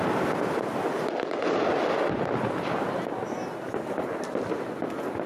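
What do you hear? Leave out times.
Fireworks display going off.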